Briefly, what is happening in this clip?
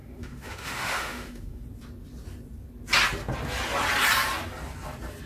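Handling noise on a tabletop.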